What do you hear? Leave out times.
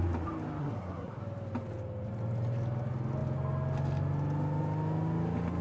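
Porsche 911 Carrera 3.2's air-cooled flat-six heard from inside the cabin under hard driving, its pitch climbing and dropping several times through acceleration, gear changes and braking.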